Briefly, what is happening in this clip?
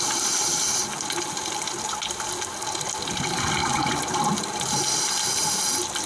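Underwater ambience picked up by a camera in its housing.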